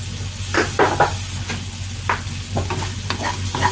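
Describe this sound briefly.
Corned beef frying in a pan with a steady high sizzle, stirred and scraped with a wooden spatula.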